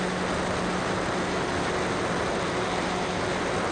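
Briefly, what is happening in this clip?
Radio-controlled model aeroplane's motor and propeller, heard from a camera on the plane's nose.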